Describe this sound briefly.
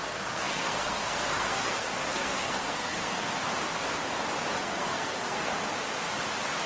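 Hot spring water running steadily down the side of a mineral cone, a continuous rush of splashing water.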